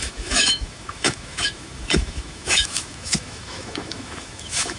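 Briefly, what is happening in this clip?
Machete blade chopping into hard, dry soil to dig a small hole.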